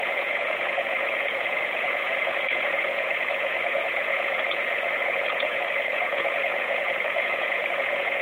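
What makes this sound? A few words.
hum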